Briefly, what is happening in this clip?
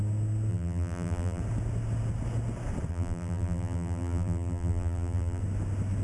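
Nissan 350Z's V6 engine running hard on a canyon run.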